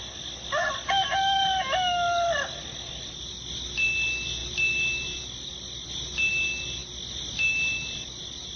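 A rooster crowing once, a call of about two seconds. It is followed by short, high, steady tones repeating about once a second over a steady background hiss.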